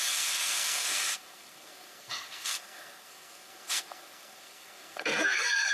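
Spray bottle hissing out a long spray that stops about a second in, followed by two brief faint spritzes. Near the end comes a loud, high squealing cry, the loudest sound here, its pitch bending up and down like a voice.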